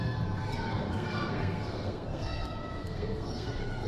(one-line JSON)
{"title": "Paris, place des abesse", "description": "ambiance pendant le tournage de pigalle la nuit", "latitude": "48.88", "longitude": "2.34", "altitude": "85", "timezone": "Europe/Berlin"}